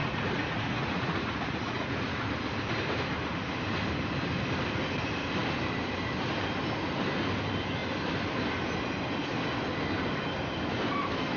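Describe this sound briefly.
Conrail diesel freight train passing close by.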